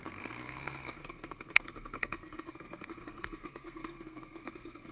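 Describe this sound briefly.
Yamaha Banshee quad's two-stroke twin engine revving hard under throttle, its pitch climbing and falling as it accelerates and eases off.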